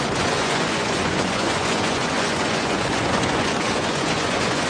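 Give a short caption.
Steady rushing wind on the microphone of a motorcycle riding at road speed, a loud, even hiss with road and engine noise buried under it.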